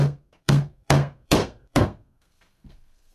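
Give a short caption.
Cloth rubbing over a wooden rail.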